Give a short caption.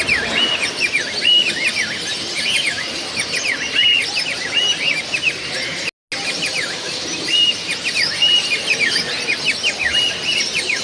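A hall full of caged birds, cockatiels among them, calling nonstop.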